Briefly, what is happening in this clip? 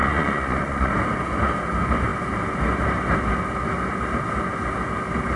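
Motorcycle running at road speed.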